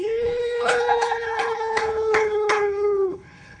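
People cheering a long, drawn-out "yeah" that lasts about three seconds. A second and then a third higher voice join in, while hands clap about six times.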